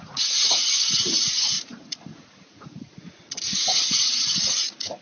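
Heavy sturgeon fishing reel whirring as it is cranked in two bursts of about a second and a half each, a couple of seconds apart, reeling line in on a big sturgeon between rod lifts.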